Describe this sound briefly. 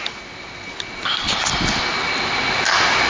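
A door of the 2008 Jeep Wrangler Unlimited being handled, amid shuffling movement that grows louder.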